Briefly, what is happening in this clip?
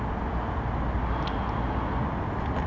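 Steady low outdoor noise, mainly wind on the kayak-mounted camera's microphone.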